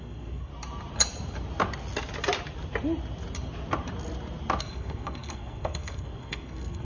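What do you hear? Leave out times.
Hand ratchet wrench clicking in irregular short runs as fasteners in a car's engine bay are tightened.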